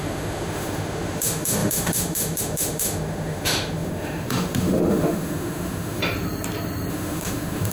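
Gas hob igniter clicking rapidly, about eight clicks at some five a second, then a short rush as the burner lights. A few light clinks of the frying pan follow.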